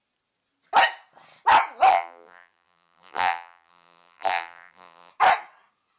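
Pug barking six short, sharp barks, the second and third close together, with pauses of about a second between the others.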